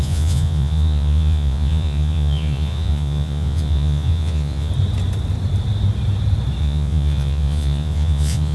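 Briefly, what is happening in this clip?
Outdoor spring ambience: a steady low rumble runs under a continuous, faint, high-pitched chorus of short repeated chirps.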